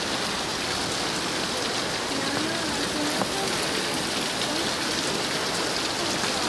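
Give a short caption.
Clean spring water falling in thin streams down a mossy rock face and spattering on the stones below: a steady splashing hiss.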